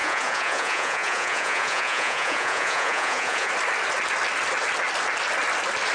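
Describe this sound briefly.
A large audience applauding, a dense, steady clapping that neither builds nor fades.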